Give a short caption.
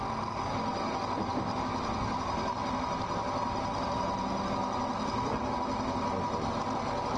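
Benchtop milling machine fitted with a CNC stepper-motor kit.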